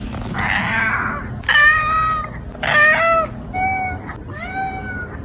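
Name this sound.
cat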